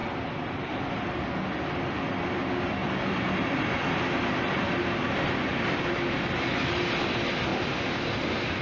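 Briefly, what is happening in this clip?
Frecciabianca passenger train pulling into the platform: a steady rumble of coaches rolling past.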